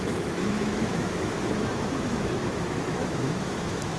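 Mountain stream rushing over rocks and small cascades, a steady, even noise of running water.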